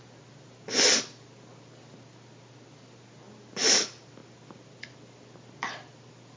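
Two short, sharp puffs of breath blown out, about three seconds apart, followed by a couple of faint clicks.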